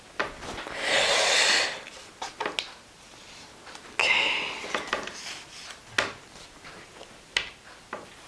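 Paper rustling and rubbing as a small paper label strip is handled and pressed onto a paper cutout on a tabletop, in two stretches about a second and four seconds in, with scattered light taps and knocks of fingers and objects on the table.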